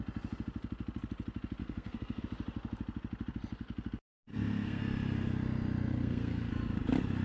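Honda CRF300L's single-cylinder engine through a Yoshimura RS-4 full exhaust, running with an even low pulse at low revs. After a brief break about four seconds in, it runs at higher revs with a louder, smoother note, and two short clicks sound near the end.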